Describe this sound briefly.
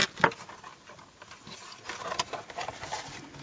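Small irregular clicks and taps of a screwdriver and fingers on the plastic underside of a Getac S410 G2 rugged laptop as missed screws are taken out.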